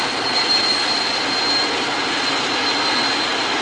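RENFE class 321 diesel locomotive running steadily as it hauls a freight train: a continuous engine drone that holds an even level throughout.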